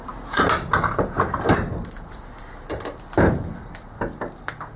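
Clunks, knocks and light rattles of a heavy metal casting being handled and set into a steel machine vise. Three sharp knocks stand out: about half a second in, at about a second and a half, and at about three and a half seconds.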